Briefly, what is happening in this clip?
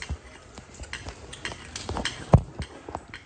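Metal spoons clinking and scraping against ceramic soup cups, with scattered tableware knocks and eating sounds.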